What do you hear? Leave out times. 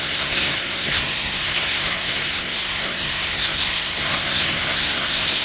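Beef, carrots and celery sizzling in a frying pan as they are stirred with a silicone spatula: a steady frying hiss with a few soft knocks of the spatula against the pan.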